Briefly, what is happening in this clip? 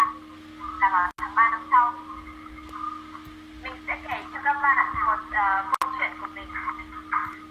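Speech only: a person talking continuously, with a steady low hum beneath and three brief dropouts in the sound.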